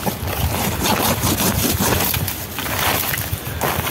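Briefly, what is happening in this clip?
A dry, twiggy desert shrub being pulled up by hand: brittle stems and roots scraping, crackling and tearing loose from stony ground in uneven spells.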